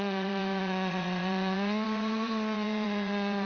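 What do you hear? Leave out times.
Husqvarna two-stroke chainsaw running near full throttle while cutting firewood, its steady high note sagging and wavering under load.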